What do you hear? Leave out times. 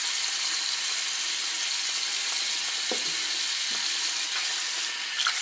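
Bathroom tap running steadily into a ceramic sink while a child's feet are rinsed under it.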